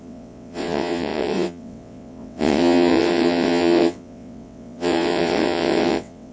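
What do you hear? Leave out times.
FM radio tuner being stepped up the dial.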